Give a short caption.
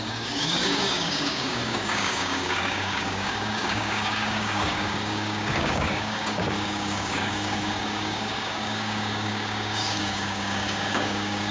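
Diesel garbage truck engines pulling away and pulling up, their pitch rising and falling.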